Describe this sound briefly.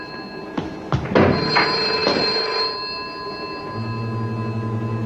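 Telephone bell ringing.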